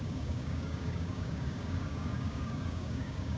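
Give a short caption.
Central HVAC system running behind a wall return-air grille, with the compressor and blower making a steady low drone and a rush of air.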